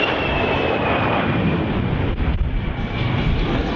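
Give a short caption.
A formation of four F/A-18F Super Hornets passing overhead, their twin F414 turbofans making a heavy, steady jet noise.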